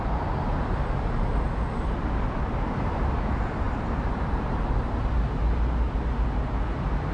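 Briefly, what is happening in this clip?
Car driving in city traffic: steady road and tyre noise over a deep rumble.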